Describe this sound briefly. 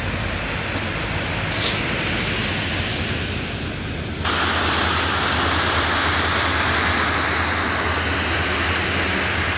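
Side-by-side UTV engine running steadily under wind and trail noise.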